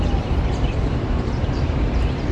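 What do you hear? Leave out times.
Outdoor background noise: a steady low rumble with a few faint short chirps over it.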